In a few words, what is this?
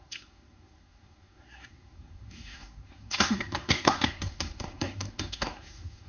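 person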